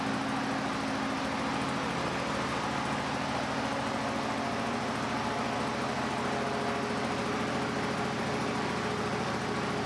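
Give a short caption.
16 hp Briggs & Stratton engine running steadily and loud at high speed just after starting, held up by its governor because no throttle cable is connected. Its exhaust goes through a home-built muffler that does little to quiet it.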